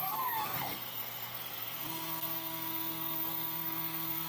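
Delta 3D printer's stepper motors, on DRV8825 drivers at 1/32 microstepping, whine in rising and falling sweeps as the effector moves, stopping about a second in. From about two seconds in a steady pitched hum takes over.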